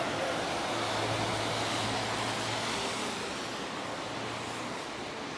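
City street noise: a steady wash of traffic sound, with a low engine hum coming and going.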